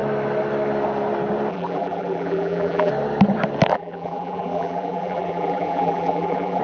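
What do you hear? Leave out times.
Small outboard motor on a dinghy running steadily at cruising speed over choppy water.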